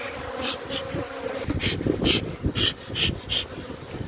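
Honeybees humming over an open hive, with a bee smoker's bellows puffing out a run of short hisses of smoke.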